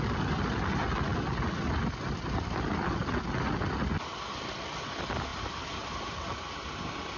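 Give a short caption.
Engine sound across several edited cuts.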